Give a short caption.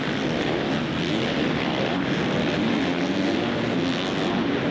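Four-stroke supercross dirt bikes riding the track, their engines revving up and dropping off in pitch as the riders work the throttle through turns and jumps.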